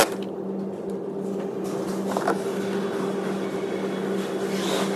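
Handling noise as the air intake hose is pushed back onto the air filter housing and its hose clip is worked with a screwdriver: two sharp clicks right at the start, then faint rubbing and scraping. A steady low hum runs underneath.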